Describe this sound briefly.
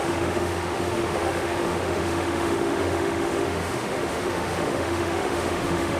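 Steady drone from a chassis-dyno cell between pulls: the B58-powered car held at a constant engine speed with the cell's cooling fans blowing, a steady hum with no revving.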